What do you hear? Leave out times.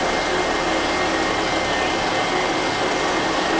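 Class 150 Sprinter diesel multiple unit idling at the platform with a steady hum.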